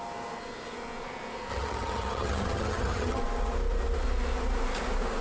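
Honey bees of a captured swarm buzzing around their hive box, several overlapping steady hums. A low rumble comes in about two seconds in and stays louder than the buzzing.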